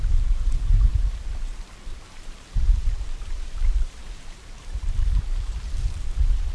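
Mountain wind gusting across the microphone: a low rumble that swells and eases, dropping back briefly twice.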